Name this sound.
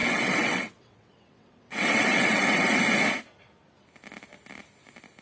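radio static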